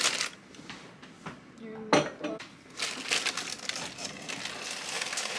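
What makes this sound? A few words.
plastic bag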